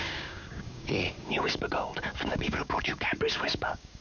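Whispered speech: a brief breathy hiss, then about three seconds of whispered words.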